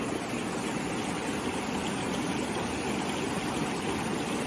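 Steady rush of a shallow stream running over rocks.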